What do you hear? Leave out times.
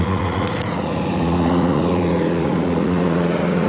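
1956 Chevrolet's engine running steadily at low revs.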